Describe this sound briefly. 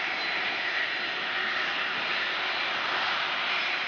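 Airbus A330-243 MRTT's two Rolls-Royce Trent 700 turbofans at taxi power: a steady jet rush with a thin, constant high whine as the aircraft taxis.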